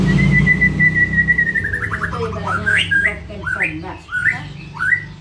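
White-rumped shama singing. A held whistle starts a little under half a second in and slides down into a quick run of falling notes, then a string of short, rising whistled phrases.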